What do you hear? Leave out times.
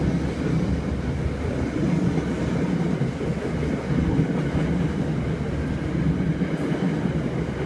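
Metro-North commuter train running past along the platform: a steady rumble with clickety-clack of the wheels.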